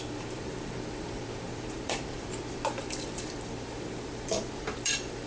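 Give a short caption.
Kitchen utensils clinking as broth is strained into a glass canning jar: a metal mesh strainer, plastic funnel and measuring cup tapping against each other and the jar, several sharp clinks.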